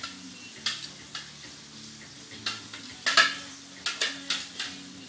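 Hollow plastic toy bowling pins knocking together, about ten irregular clacks, the loudest a quick pair of knocks just past the middle.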